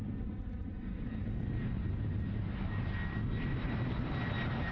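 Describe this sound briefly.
Jet airliner engines passing by.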